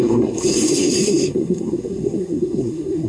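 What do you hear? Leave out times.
Diver breathing through a scuba regulator underwater: a short hiss on each inhale.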